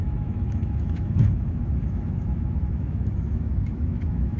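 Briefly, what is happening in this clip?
Inside the cabin of an Airbus A380 climbing after takeoff.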